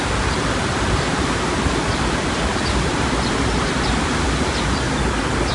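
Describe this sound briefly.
Steady low rumble of wind buffeting the microphone outdoors.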